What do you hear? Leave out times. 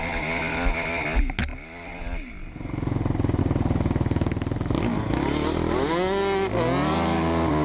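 Off-road vehicle engine running close up, revving up and dropping back again and again as it is ridden along a dirt track.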